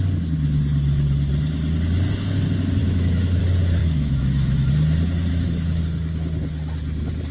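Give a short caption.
Rock buggy's engine working the buggy up a rocky ledge, revving up and dropping back several times as the throttle is worked.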